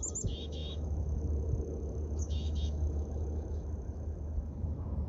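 Field insects, likely crickets, chirping in a few short rapid bursts, with a thin steady high-pitched trill that stops about four and a half seconds in, over a faint low rumble.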